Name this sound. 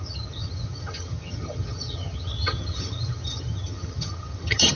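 wok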